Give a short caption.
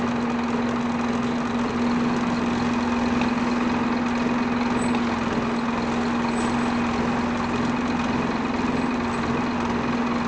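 Scania N230UD double-decker bus heard from inside the passenger saloon, its 9.3-litre five-cylinder diesel running with a steady hum.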